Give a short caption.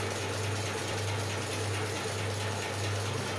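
Automatic incense-stick (agarbatti) making machine running: a steady motor hum under fast, continuous mechanical clatter as it coats bamboo sticks with paste.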